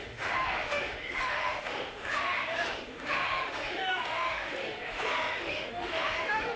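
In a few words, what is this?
crowd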